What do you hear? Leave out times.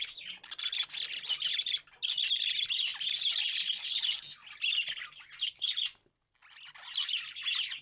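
A group of budgerigars chattering steadily: a dense, high-pitched mix of chirps, warbles and squawks.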